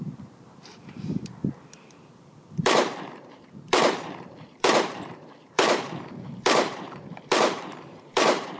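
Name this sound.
pistol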